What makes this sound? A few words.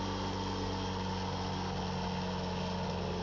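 aircraft engine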